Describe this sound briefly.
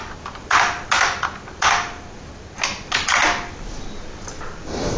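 Typing on a computer keyboard: several runs of rapid keystrokes with pauses and single key taps in between.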